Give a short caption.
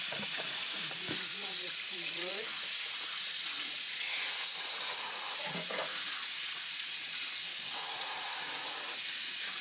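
A kitchen tap running steadily, its stream splashing onto raw chicken breasts and gloved hands over a metal colander in a stainless steel sink.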